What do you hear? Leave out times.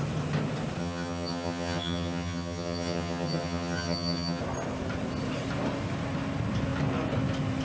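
Hitachi EX270LC excavator on the move: its Cummins 5.9L inline-six turbo diesel runs steadily under load, while the steel triple-grouser track pads clank and squeak over the undercarriage.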